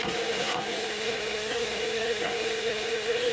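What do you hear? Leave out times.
A steady, faint hum with a scattering of soft wooden knocks and taps as MDF spoilboard pieces and small wooden blocks are handled and set down on the CNC bed.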